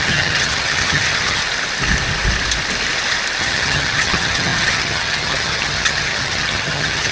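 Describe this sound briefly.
River water rushing and splashing around a canoe running riffles, a steady hiss with occasional low thumps.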